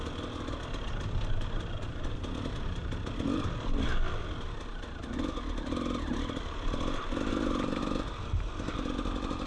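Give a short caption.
Dirt bike engine running at low revs, rising and falling unevenly, with frequent clatter and knocks.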